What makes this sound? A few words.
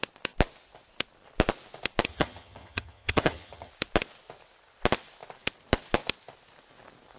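fireworks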